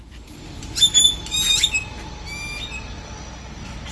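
Birds calling: two sharp, high calls about a second in, followed by a quick run of short chirps near the three-second mark.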